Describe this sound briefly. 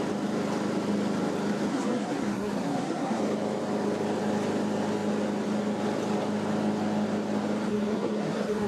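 Riding lawn mower engines running.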